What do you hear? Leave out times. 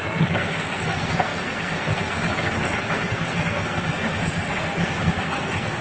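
Diesel-powered corn sheller running under load as whole cobs are fed in: a steady engine hum under a dense rattle of cobs and kernels being threshed in the drum and pouring out of the chute.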